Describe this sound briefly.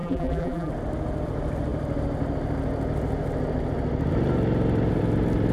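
Motorcycle engine heard from the rider's seat.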